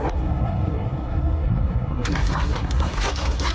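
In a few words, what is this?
water splashing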